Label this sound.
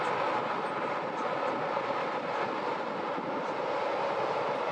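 jet engine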